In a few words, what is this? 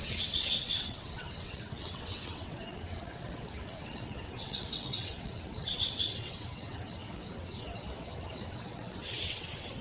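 insect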